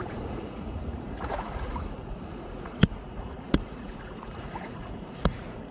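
Hooked rainbow trout splashing at the surface of shallow river water, over the steady wash of the river. Three sharp clicks come in the second half, louder than the splashing.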